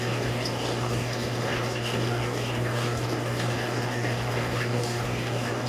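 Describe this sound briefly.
Saltwater aquarium's water circulation running: steady trickling and dripping water over a constant low hum from the tank's pump and filtration.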